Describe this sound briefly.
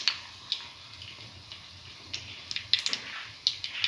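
Shallow cooking oil crackling around a frying chickpea-batter egg fritter, with scattered small pops.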